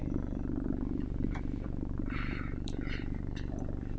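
A quiet pause between sentences with a steady low hum in the room, and a few faint, brief soft sounds about two to three seconds in.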